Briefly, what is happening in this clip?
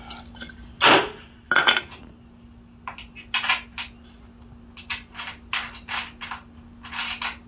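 Wooden bed frame being assembled.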